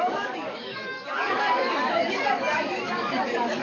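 Many children's and adults' voices chattering and talking over one another in a crowded room.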